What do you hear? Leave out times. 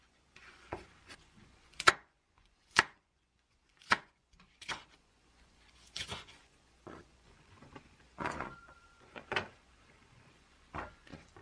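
Kitchen knife cutting through chunks of mushroom onto a wooden cutting board.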